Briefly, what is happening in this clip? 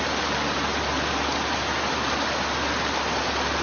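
Water of a rocky stream rushing and cascading over stones, a steady rushing noise.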